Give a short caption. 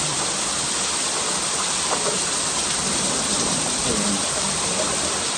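Steady rain falling in a thunderstorm.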